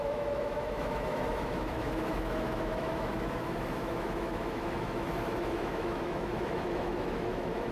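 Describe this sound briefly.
Electric multiple-unit train pulling out along a station platform: a slowly rising motor whine over the steady rumble of the wheels on the rails, as it picks up speed.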